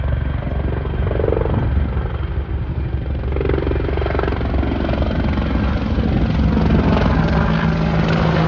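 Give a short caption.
AH-64 Apache attack helicopter flying low overhead.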